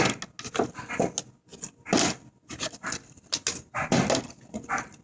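A plastic water bottle being handled and flipped: a string of crinkles and knocks from the plastic, the loudest about one and a half seconds in.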